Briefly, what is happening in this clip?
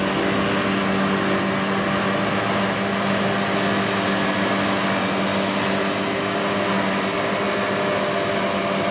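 Claas Lexion combine harvesting wheat and unloading on the go into a tractor-drawn grain cart running alongside: the diesel engines, threshing and unloading auger together make a loud, steady mechanical drone with several steady hum tones.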